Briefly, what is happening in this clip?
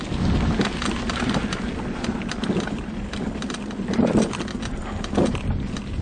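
Homemade three-wheel electric mobility scooter riding over a leaf-covered woodland path: a steady motor hum, with the tyres crackling over dry leaves and twigs.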